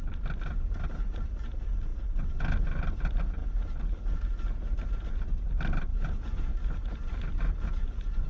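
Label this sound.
car horn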